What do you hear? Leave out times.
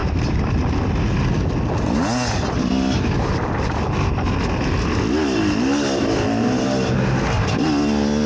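Fantic XE 300 two-stroke enduro motorcycle engine under hard riding, a dense noisy running sound.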